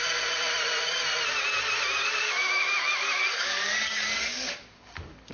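Ryobi 12V cordless drill drilling into a wooden block: a steady motor whine that sags in pitch under load and rises again as the bit frees, then stops about four and a half seconds in. A few short knocks follow as the drill is handled.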